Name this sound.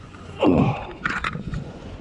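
water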